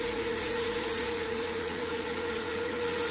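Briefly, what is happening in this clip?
A small electric motor or blower running steadily, with a constant mid-pitched hum.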